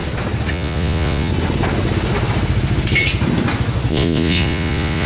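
An engine running steadily at idle with an even low throb, with a couple of short clattering knocks about three and four seconds in.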